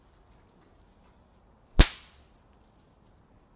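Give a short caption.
Maxem P1004L 'Big Snaper' impact firecrackers going off on the asphalt, each a single sharp, very loud crack set off by the impact.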